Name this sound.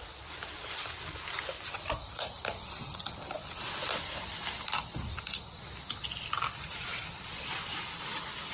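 handling noise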